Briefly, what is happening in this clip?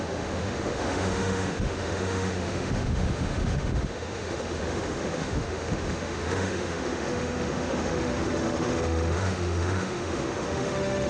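A kid kart's small engine heard onboard, running at low revs as the kart rolls slowly in line.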